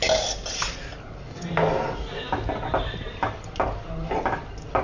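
Spoon clinking and knocking against a cooking pot in a quick irregular series while rice is stirred in hot water.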